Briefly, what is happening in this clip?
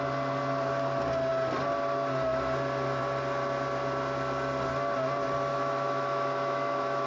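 Case 580C backhoe's engine running steadily, heard from inside the cab, with a whine of several steady tones over a low hum.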